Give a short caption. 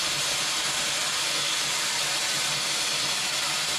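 Cutting torch hissing steadily as it burns through the steel bolts holding a dump bed to a truck frame.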